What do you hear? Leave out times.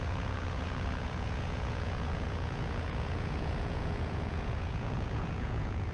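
Paramotor's Vittorazi Moster 185 single-cylinder two-stroke engine and propeller running in flight, with a broad rush of air. The engine pitch wavers a few times with throttle changes.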